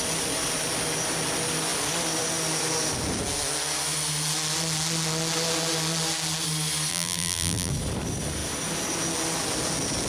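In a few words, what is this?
multicopter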